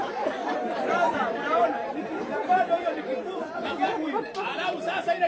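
Several voices talking over one another in a busy chatter.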